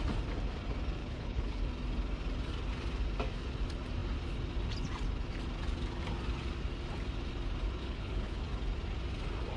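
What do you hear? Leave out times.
Steady drone of a boat's engine, with a constant low hum and rushing noise throughout and a few faint ticks.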